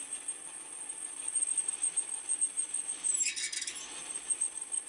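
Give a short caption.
Serdi 100 cylinder-head machine running: the spindle motor hums steadily.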